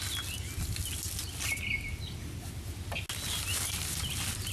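A paper sack of dry Quikrete concrete mix being handled and tipped, the dry mix pouring out into a post hole in a steady rustling patter with scattered small clicks.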